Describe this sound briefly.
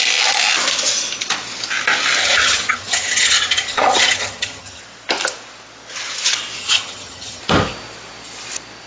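A plastic shopping bag rustling and snack packets crinkling as they are handled, with clicks and light knocks as packets, noodle cups and drink cartons are set down on a table.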